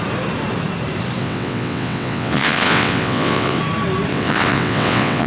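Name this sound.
bang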